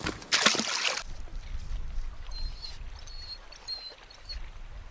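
Sea kayak on the water, with wind rumbling on the microphone and water sounds around the hull, after a short rush of noise in the first second. A few short high chirps come in the middle.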